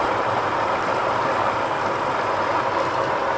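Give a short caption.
Metal lathe running steadily, spinning a crankshaft damper pulley in its chuck for a dial-indicator runout check.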